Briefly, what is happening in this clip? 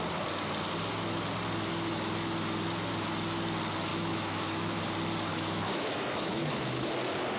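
Monster truck engines (supercharged big-block V8s) running loud.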